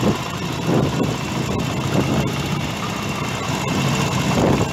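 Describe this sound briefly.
Motorcycle engine running as the bike is ridden along a road, heard from the bike itself with gusty wind noise on the microphone.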